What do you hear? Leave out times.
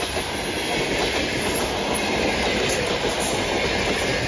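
EP1 AC electric locomotive and its passenger train passing close by at speed.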